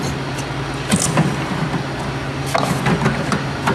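Plastic yogurt cups being set down and shifted on a refrigerator's wire shelf, giving a few light knocks, the sharpest near three seconds in. Under them runs the steady low hum of the refrigerator.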